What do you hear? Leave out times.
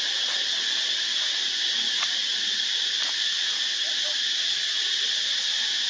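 Loud, steady high-pitched drone of an insect chorus that never breaks or changes.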